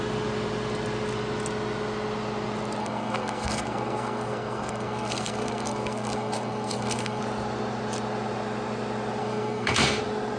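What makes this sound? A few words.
microwave oven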